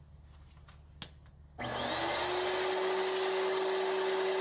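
A click, then the brushed motor of a salvaged shop-vac housed in a wooden dust-collection box switches on about two seconds in. It quickly comes up to speed and runs steadily with a high whine.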